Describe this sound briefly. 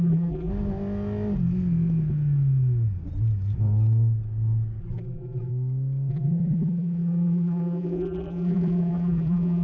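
Peugeot 106 Rallye's four-cylinder petrol engine heard from inside the cabin, revving up and down through corners under hard driving.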